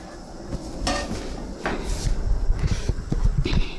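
Irregular knocks and clatters of kitchen things being handled at the counter, over a low rumble of handling noise.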